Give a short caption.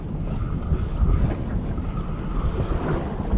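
Wind buffeting the microphone over water sloshing against a small fishing boat's hull.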